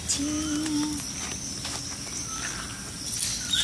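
Forest ambience with a steady high insect drone. Near the start a low, drawn-out call lasts about a second, and a few short bird calls come near the end.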